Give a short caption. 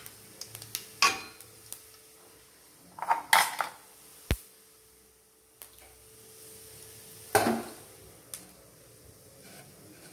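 Seeds crackling and sizzling as they fry in hot oil in a steel pan, with a spatula stirring and scraping against the metal. The crackle thins out later, and a few sharp knocks of utensils on steel stand out.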